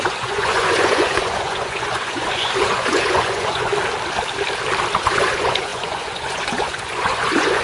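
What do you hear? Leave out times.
Outdoor lakeside ambience: a steady rushing hiss of water and air noise.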